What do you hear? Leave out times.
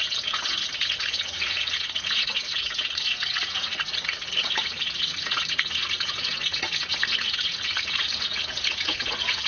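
Peeled boiled eggs frying in hot oil in a steel wok.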